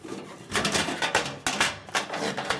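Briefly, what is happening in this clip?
IKEA Helmer sheet-steel drawer unit being put together by hand: irregular metallic clicks, knocks and scrapes of the steel parts and of a screwdriver against the frame, with short busy clusters of clatter.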